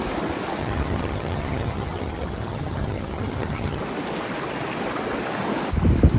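Stream water rushing steadily over its bed. About five and a half seconds in, a low, gusty rumble joins it.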